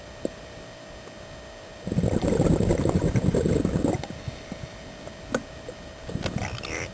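Scuba diver's exhaled air bubbling out of the regulator: a dense rushing burst of about two seconds, then a sharp click and a second, shorter burst of bubbles near the end.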